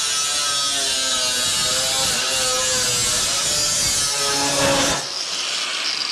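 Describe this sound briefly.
Angle grinder with a 125 mm disc cutting through a steel modular metal roof tile sheet.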